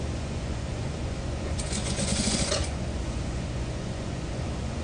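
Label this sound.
sewing machine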